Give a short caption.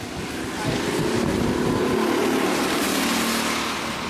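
Go-kart engines running as karts drive around the track, mixed with people's voices.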